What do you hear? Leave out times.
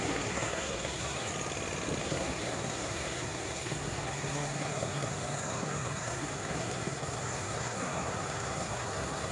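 Diesel engines of crawler bulldozers running steadily as they work.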